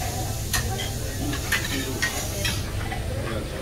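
Buffet dining-room background: a steady low hum with four light, sharp clicks spread through it, typical of serving tongs and dishes being handled.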